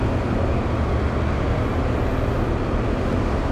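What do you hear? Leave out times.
Steady low rumble and hum of idling engines and machinery on a ferry's enclosed vehicle deck.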